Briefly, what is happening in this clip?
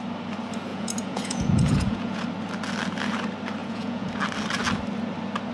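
Chopsticks and a styrofoam takeaway box being handled during a meal: scattered light clicks and scrapes.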